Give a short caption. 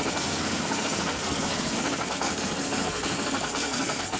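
Chinese utility quad's single engine running steadily on its newly wired CDI ignition.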